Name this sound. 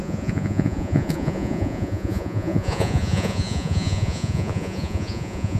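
traffic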